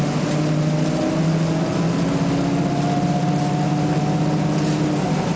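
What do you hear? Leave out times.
Nova Bus RTS transit bus's Detroit Diesel engine and ZF automatic transmission running, heard from inside the bus.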